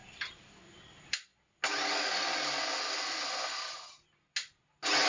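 Electric mixer grinder pulsed in short runs: a click, then a loud whirring burst of about two and a half seconds that winds down, another click, and a second burst starting near the end. The black, sesame-like khosla seeds are given light pulses so the husks crack off without the seeds being ground to an oily paste.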